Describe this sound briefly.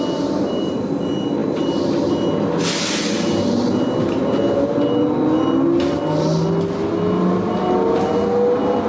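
Interior of a Neoplan AN440LF-ETB electric trolleybus on the move.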